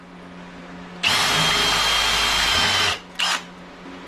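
Cordless drill boring a hole through a metal mounting plate clamped in a vise. It runs at a steady high whine for about two seconds, starting a little over a second in, then gives one short burst just after it stops.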